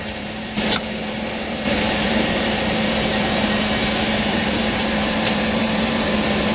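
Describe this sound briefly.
Automatic double-end drilling and cutting machine running: a steady mechanical din of motors and spindles with a constant hum.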